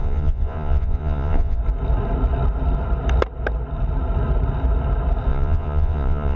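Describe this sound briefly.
Steady wind and rolling road noise on a handlebar-mounted action camera as a road bike rides along a paved park road, with a few sharp clicks.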